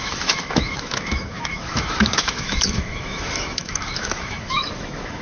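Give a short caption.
Clicks and knocks of fishing gear being handled in a plastic kayak as a fish is taken out of the landing net.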